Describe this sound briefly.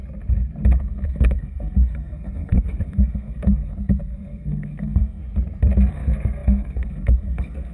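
Strong wind buffeting the microphone of a GoPro in its housing aboard a moored vessel on choppy water: a heavy low rumble broken by many irregular sharp knocks.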